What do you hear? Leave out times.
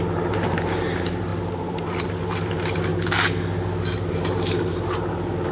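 Insects, crickets, chirring steadily in a high, even tone over a steady low hum, with scattered clicks and rustles from a folding solar panel's stand pouch and aluminium rods being handled.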